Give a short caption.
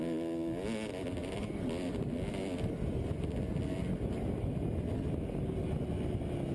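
2007 Suzuki RM 250's two-stroke single-cylinder engine under hard riding, its pitch repeatedly rising and falling as the throttle is opened and closed and the bike shifts through the gears.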